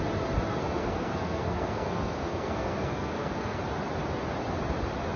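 Steady rush of flowing river water, an even hiss and roar that holds without a break.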